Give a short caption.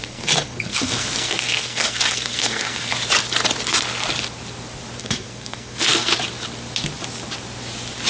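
Sheets of silver foil paper packed into a thick cloud-cream slime crinkling and crackling as hands squeeze, fold and press it. Irregular sharp crackles come in clusters throughout.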